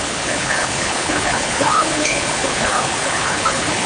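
Heavy, wind-driven rain pouring onto open water: a steady, even hiss.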